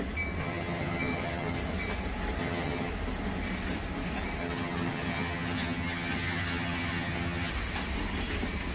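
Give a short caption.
Freight train rolling past, a loud steady rumble with the wheels clacking over the rails.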